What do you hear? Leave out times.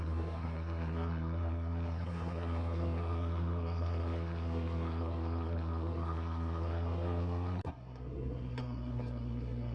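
International Farmall 656 tractor's engine running under way.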